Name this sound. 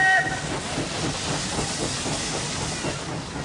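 steam locomotive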